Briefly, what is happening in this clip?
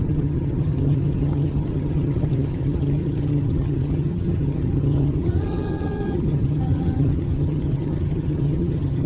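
Steady low rumble of a car driving on a wet road, heard from inside the cabin: engine and tyre noise.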